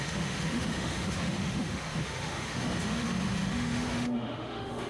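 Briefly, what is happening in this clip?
An engine running, its pitch wavering up and down.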